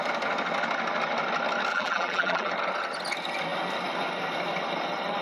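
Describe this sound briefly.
Metal lathe running while a high-speed steel twist drill cuts into a spinning titanium Damascus blank.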